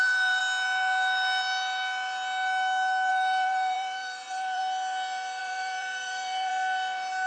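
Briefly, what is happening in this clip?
Federal Signal 2001-130 rotating outdoor warning siren holding one steady tone for a tornado drill. It swells and fades as the turning horn sweeps toward and away.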